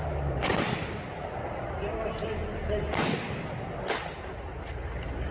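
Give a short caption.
Blank rifle shots in a staged battle.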